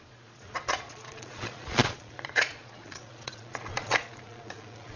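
Handful of 10 mm valve body bolts clinking together in the hand and against the metal valve body as they are set in and started by hand on a GM 4L60-E transmission: a string of sharp metallic clicks, the loudest about two seconds in. A faint steady hum runs underneath.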